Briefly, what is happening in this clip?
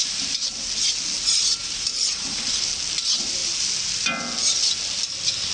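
Rice and vegetables sizzling in a large black wok while a metal spatula stirs and scrapes through them against the pan in repeated irregular strokes.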